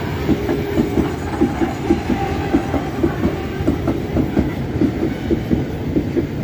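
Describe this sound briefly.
Train passing close by: the steady rumble of railcar wheels on the rails with a regular, rhythmic clickety-clack of wheels striking the rail joints.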